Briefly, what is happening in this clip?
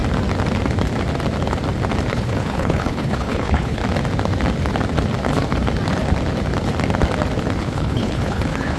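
Steady patter and splash of water, many small drops and splashes with no break.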